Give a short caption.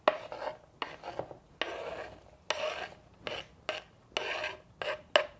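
Wooden spoon scraping diced apple off a wooden cutting board into a clay bowl in a quick series of short scrapes.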